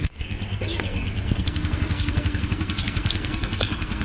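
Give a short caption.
Outdoor village ambience: birds chirping over a steady low rumble.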